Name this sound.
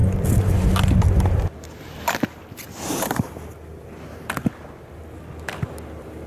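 slalom gates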